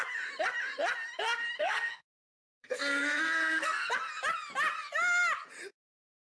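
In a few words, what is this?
laughter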